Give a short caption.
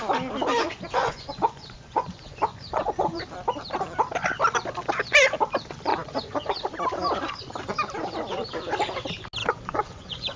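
A flock of chickens clucking and calling while they peck grain from a feeder, with many quick pecking taps.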